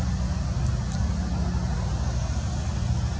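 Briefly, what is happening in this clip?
Steady low hum of an idling engine.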